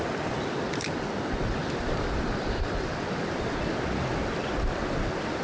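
Creek water running over a shallow rocky riffle, a steady rushing noise, with a single light click about half a second in and two soft low bumps later on.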